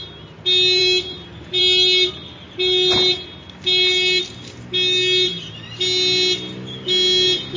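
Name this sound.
car alarm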